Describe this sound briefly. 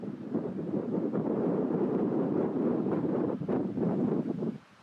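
Wind gusting across the microphone outdoors, a rough, uneven rumble.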